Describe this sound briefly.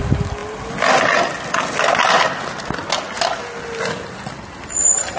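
Homemade electric sit-down scooter driving past, its small hard wheels rolling and crunching on gritty asphalt under a faint electric-motor whine that bends in pitch.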